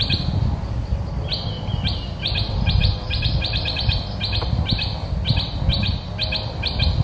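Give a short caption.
Stripe-throated bulbul singing.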